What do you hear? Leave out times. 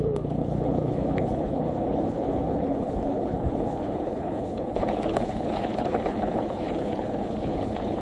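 Steady low rumbling wind and road noise on a moving bicycle ride, loud and even.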